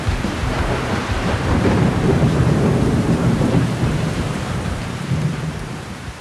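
Thunder rumbling over steady heavy rain, swelling for a few seconds and then slowly fading.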